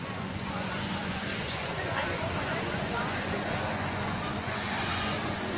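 A steady low engine drone, with people's voices chattering in the background.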